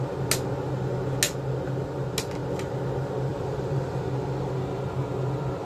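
Steady mechanical hum, with four light sharp clicks in the first three seconds from the plastic eyeshadow palette case being handled.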